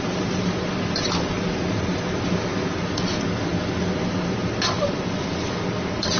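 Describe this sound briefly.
A spatula stirring and tossing shredded vegetables in a wok, with a few sharp knocks and scrapes of the spatula against the pan over a steady sizzle.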